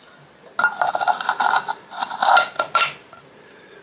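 A clear plastic catch cup's lid being pressed and clicked shut: a run of hard plastic clicks and rattles with a thin squeak of plastic rubbing on plastic, lasting about two seconds.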